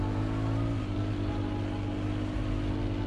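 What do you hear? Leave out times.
SYM Trackrunner 200 ATV's single-cylinder four-stroke engine running while riding, its note rising and dipping a little with the throttle.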